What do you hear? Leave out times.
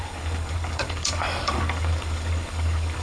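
A few light clicks of utensils against the pan and bowl while noodles are served, over a steady low hum.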